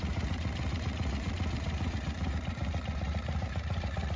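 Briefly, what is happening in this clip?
Harley-Davidson Shovelhead air-cooled V-twin idling steadily through slash-cut chrome exhaust pipes.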